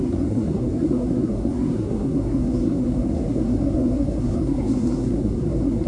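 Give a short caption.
Steady low drone of cabin noise inside a Boeing 737-700 in flight, heard from a window seat: its CFM56-7B jet engines and the airflow over the fuselage.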